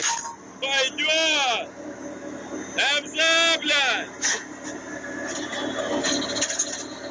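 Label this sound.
armoured vehicle engine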